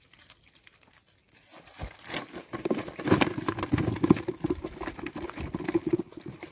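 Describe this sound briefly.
Rustling and crackling of a mesh keepnet full of roach being handled, the net's rings and mesh rubbing against grass and the fish inside.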